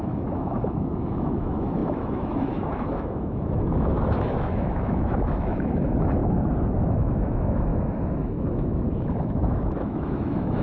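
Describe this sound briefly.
Heavy shore-break waves breaking, with water sloshing against a GoPro held at the surface: a steady rushing with a few brief splashes.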